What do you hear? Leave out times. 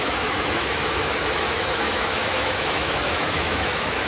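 O gauge model trains running on the layout: a steady, even rolling noise of wheels and motors on the track, with no rhythm or whistle standing out.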